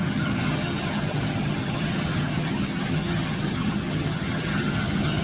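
A loud, steady engine-like drone with a low hum, unchanging throughout. Near the end a faint short call rises and falls in pitch.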